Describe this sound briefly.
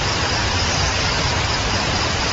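Tropical rainforest ambience: insects droning steadily over an even, faint hiss.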